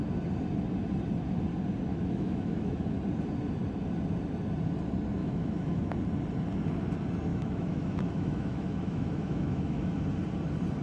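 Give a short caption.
Steady cabin noise of a Boeing 737-800 on the ground, its CFM56-7B turbofan engines idling as it taxis, heard from inside the passenger cabin. An even low hum with no change in level.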